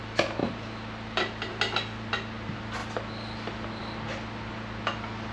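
Irregular metallic clicks and clinks of steel tire spoons working a motorcycle tire's bead against the wheel rim, mostly in the first half and once more near the end, over a steady low hum.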